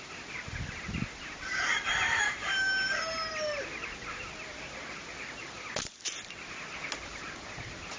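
A rooster crowing once: one long call that falls in pitch at its end, over faint outdoor background. A single sharp click comes about five and a half seconds in, with a smaller one a second later.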